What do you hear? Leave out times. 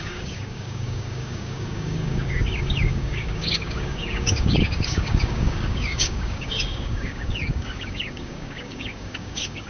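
Lovebirds chirping.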